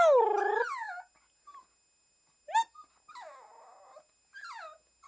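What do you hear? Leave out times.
Shih Tzu whining.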